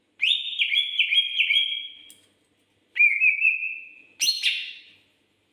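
Male green leafbird (cucak ijo) singing loud whistled phrases: a quick run of about five notes lasting about two seconds, a shorter run about two and a half seconds in, then a harsher, rasping burst.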